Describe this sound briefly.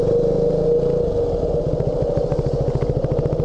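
KTM 200 Duke's single-cylinder four-stroke engine running steadily as the motorcycle rides slowly, heard through a helmet-mounted microphone. The engine note stays even, with no revving.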